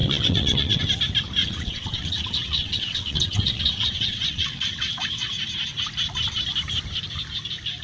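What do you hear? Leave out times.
A steady, high-pitched, fast-pulsing wildlife chorus.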